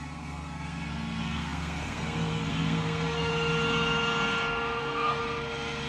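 Sampled bowed-zither effects patch played from a keyboard: held, droning tones layered into a slowly shifting chord. It swells louder in the middle and fades out near the end.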